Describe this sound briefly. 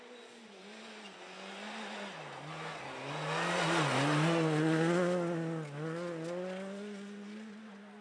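Rally cars driven hard through a bend on a snowy stage, one after another: engine revs climbing and dropping in steps through gear changes as each car approaches and passes.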